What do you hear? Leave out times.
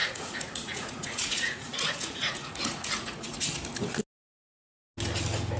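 Miniature Schnauzer puppies scuffling in a playpen: many light clicks and rustles, with brief high whimpers.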